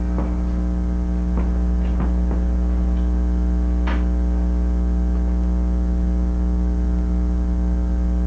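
Steady electrical mains hum on the recording, with a few faint clicks and knocks scattered through it.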